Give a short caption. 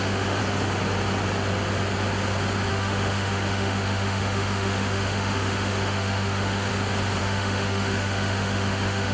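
TOMA water-cannon truck's engine and water pump running in a steady low drone while its roof cannon sprays a jet of water, with an even hiss of spray over it.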